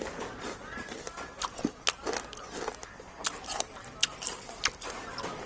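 A person chewing a raw madan fruit with the mouth closed, giving irregular crisp crunches and wet mouth clicks.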